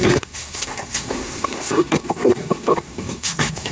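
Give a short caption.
Wooden beehive frames and foundation sheets being handled and set into a wooden hive box: irregular knocks and clacks of wood on wood.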